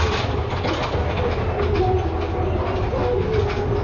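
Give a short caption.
Wooden wild mouse coaster car rolling slowly along the station track: a steady low rumble of its wheels on the rails, with some clattering.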